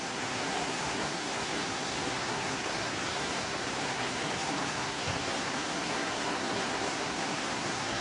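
Waterfall spilling down stepped rock ledges: a steady rush of falling water.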